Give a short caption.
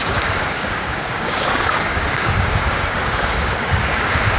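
Small sea waves lapping and washing in at the water's edge, with gusts of wind buffeting the microphone.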